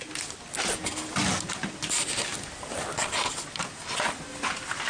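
Irregular rustles, scrapes and short clicks of a handheld camera being moved and handled, with a few sharper knocks about one and a half and three and a half seconds in.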